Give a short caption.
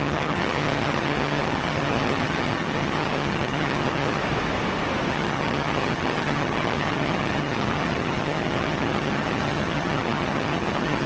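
Floodwater pouring over a low dam spillway and churning below it during the spring ice break-up: a loud, steady rush of water.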